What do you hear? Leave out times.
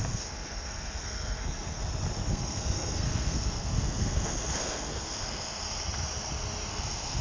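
Wind buffeting the microphone of a camera moving fast downhill, with the hiss and scrape of sliding over packed snow.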